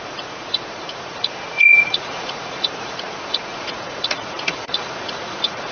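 Car's turn-signal indicator ticking steadily inside the cabin, about three ticks every two seconds, with one short high beep about one and a half seconds in.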